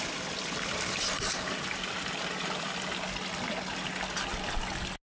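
Steady trickling, splashing water that cuts off abruptly about five seconds in.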